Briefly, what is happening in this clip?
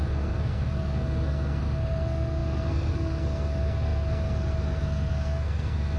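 Cat 304E2 mini excavator heard from inside its cab: the diesel engine runs steadily with a pitched whine that comes and goes as the controls are worked.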